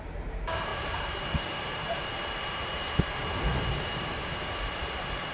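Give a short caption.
Small handheld USB fan running steadily: a faint whir of air with a thin, steady motor whine.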